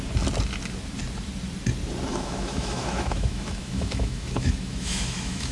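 Kinetic sand being cut and scored with a thin pointed plastic tool: soft, grainy crumbling and scraping as the tip drags through the moulded sand, with a few sharp ticks along the way.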